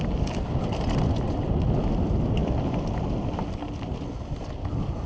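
Mountain bike descending a dirt trail at speed: wind buffeting the microphone and tyres rolling over dirt in a steady low rumble, with small rattles and knocks from the bike over bumps.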